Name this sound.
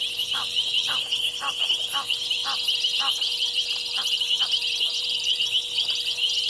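goose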